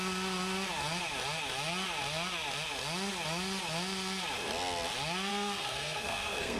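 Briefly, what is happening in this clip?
Chainsaw cutting a tree limb.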